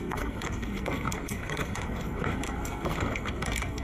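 Hand screwdriver turning a screw into a plastic rocker frame: a run of small, irregular clicks, one a little louder about halfway through.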